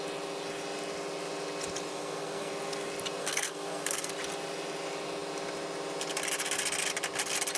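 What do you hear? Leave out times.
Heavy truck's engine running steadily.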